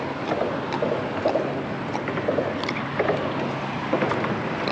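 Small fishing boat on the water: irregular slaps of water against the hull and wind on the microphone, over a low steady hum.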